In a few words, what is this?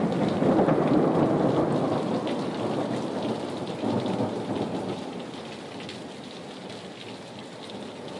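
thunderstorm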